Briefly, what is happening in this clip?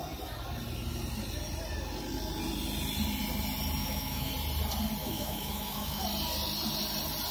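CNC wood lathe cutting a spinning wooden blank: a steady machine noise with a high hiss from the tool shaving the wood.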